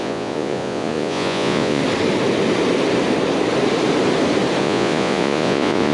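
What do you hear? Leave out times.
Ocean waves breaking in a steady rush, with wind, swelling a couple of times.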